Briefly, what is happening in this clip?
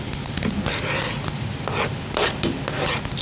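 Wooden spoon stirring food in a stainless steel pot, with irregular clicks and knocks of the spoon and utensils against metal.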